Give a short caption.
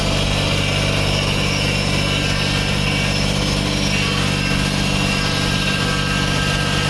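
Kubota BX25D compact tractor's three-cylinder diesel engine running steadily at low speed while the tractor tows a travel trailer on its three-point hitch.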